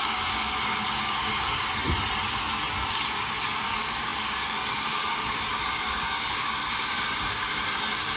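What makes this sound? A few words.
steam locomotive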